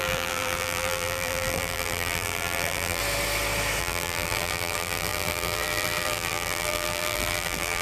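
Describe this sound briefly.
John Deere compact utility tractor's diesel engine running steadily as the tractor drives with a loaded front-loader bucket, a whine over the engine hum drifting slightly up and down in pitch.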